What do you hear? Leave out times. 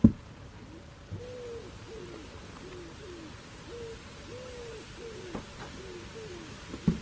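A pigeon cooing.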